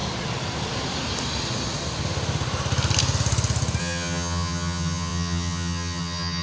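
Low engine rumble of a passing motor vehicle, swelling about two seconds in and fading again about two seconds later, with a brief high chirp near its loudest point.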